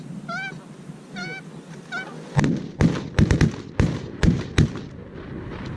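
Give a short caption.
Canada geese honking repeatedly as a flock comes in.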